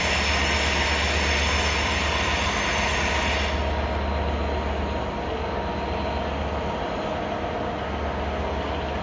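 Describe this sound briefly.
Locomotive-hauled passenger train running slowly through the station, with a steady low diesel drone and steady mid-pitched tones.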